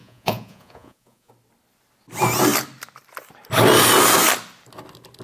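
Cordless drill with a 3/8-inch bit boring through the sheet-metal skin of a Sprinter van's rear door in two short bursts, the second longer and louder, the motor whine bending in pitch as the bit bites. A few light clicks and knocks fall between the bursts.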